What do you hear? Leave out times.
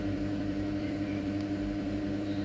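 Steady low hum of an electric fan motor running, one fixed tone with fainter tones beneath it, with a couple of faint ticks.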